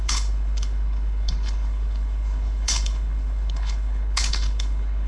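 Computer keyboard keys tapped slowly and unevenly, scattered single clicks with the sharpest about three seconds in, over a steady low electrical hum.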